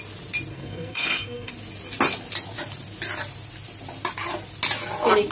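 A steel spatula scraping and knocking against a metal kadai as a thin arrowroot slurry is stirred into a hot sauce, thickening it into gravy, with a light sizzle underneath. A handful of separate scrapes, the loudest about a second in.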